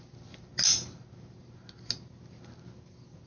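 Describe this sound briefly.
Oz Machine Roosevelt titanium framelock flipper knife worked open and shut by hand.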